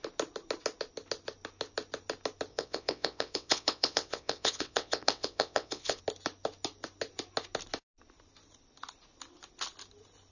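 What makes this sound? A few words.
clay paddle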